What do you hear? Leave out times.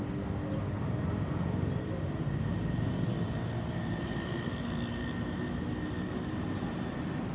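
Airbus A320neo's CFM LEAP-1A turbofan engines passing over and moving away: a steady, distant low rumble.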